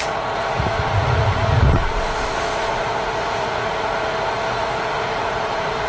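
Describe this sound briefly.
Creality Ender 3 S1 Plus 3D printer auto-homing.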